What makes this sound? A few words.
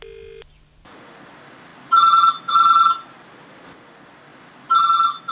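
telephone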